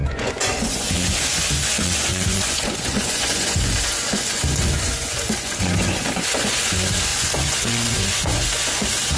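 Fried rice sizzling in a hot, oiled nonstick frying pan: the sizzle starts about half a second in as the rice hits the pan and holds steady. Near the end a plastic spoon scrapes and knocks as it stirs the rice around the pan.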